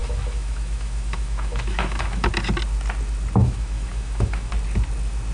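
Steady low electrical hum with a scattering of small clicks and taps, a cluster of them about one and a half seconds in and one louder knock about three seconds in.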